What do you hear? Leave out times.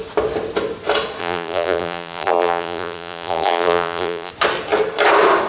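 Irregular clicks, knocks and metallic clatter of hand work at a car door's hinges and fittings as the door is being removed.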